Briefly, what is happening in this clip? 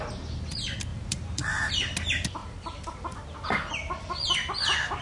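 Chickens clucking in short repeated calls, mixed with sharp knocks of a stone pestle pounding garlic cloves on a flat grinding stone.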